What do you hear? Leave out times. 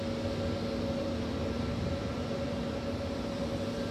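Airbus A320neo-family airliner's jet engines running at taxi idle: a steady rushing whine with two constant hum tones.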